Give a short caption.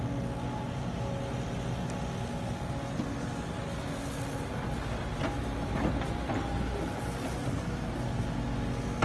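Diesel engine of a tracked excavator running steadily as it digs soil.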